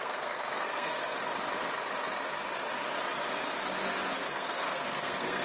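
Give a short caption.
Fire engine's diesel engine running, with hisses from its air brakes.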